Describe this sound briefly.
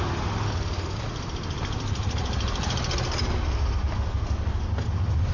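Street traffic: a steady low rumble of passing vehicles.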